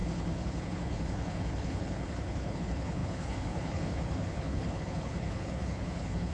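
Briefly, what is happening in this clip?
Interior sound of a Volvo B12BLEA articulated bus on the move: the rear-mounted diesel engine and Voith DIWA automatic gearbox running under a low rumble of road and tyre noise.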